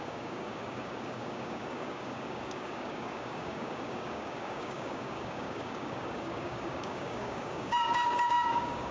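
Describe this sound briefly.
Steady heavy rain hiss as a vintage New York subway train approaches.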